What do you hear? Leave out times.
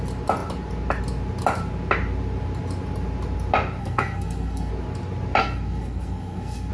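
Sharp metallic clicks and clinks, irregularly spaced and mostly in the first two-thirds, from a ratchet wrench turning the centre screw of a three-jaw wheel puller set on a cast-iron flywheel, pulling it off the crankshaft. A steady shop hum runs underneath.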